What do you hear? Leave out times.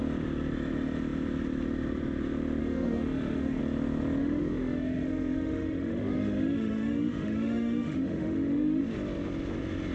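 KTM 350 EXC-F's single-cylinder four-stroke engine running under way, its pitch rising and falling as the throttle is worked.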